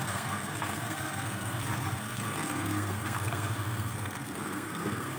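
Sliced bitter gourd and onions sizzling steadily as they fry in oil in a pan, with a spoon stirring through them.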